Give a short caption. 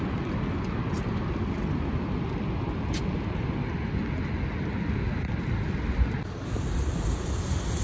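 Steady rushing roar of Niagara Falls.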